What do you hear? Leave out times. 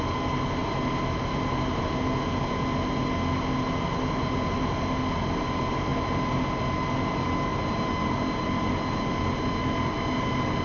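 Diamond wire saw running steadily through granite, the wire whirring over its guide wheels with a steady whine, while coolant water splashes off the wire and stone.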